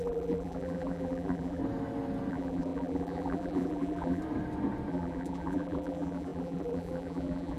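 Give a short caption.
Caterpillar D6 bulldozer's diesel engine running under load, heard from inside the cab, its pitch wavering gently up and down as the dozer pushes slowly. A few short sharp clicks stand out over the steady rumble.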